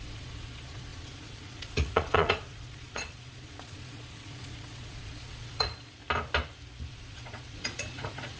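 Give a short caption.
Chopped onions and tomato frying in a pan, with a steady sizzle and the sharp clicks of a spoon against the pan as it is stirred.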